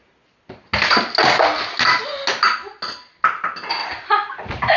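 A lamp knocked down by a kicked ball, crashing and clattering on a tiled floor, with a ringing note among the knocks. The clatter comes in two loud spells, the first starting about a second in.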